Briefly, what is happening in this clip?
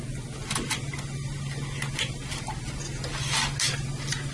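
Plastic connectors on a circuit breaker motor operator's secondary leads being pushed into the secondary terminal bracket: a series of sharp, irregularly spaced clicks.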